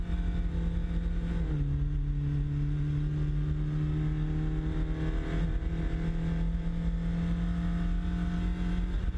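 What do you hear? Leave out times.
Race car engine pulling hard up a hill climb, with heavy wind and road rumble from a bumper-mounted camera close to the tarmac.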